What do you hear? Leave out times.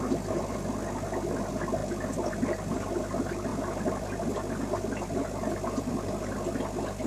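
Steady bubbling and trickling water from the aquarium's water circulation, over a low steady hum.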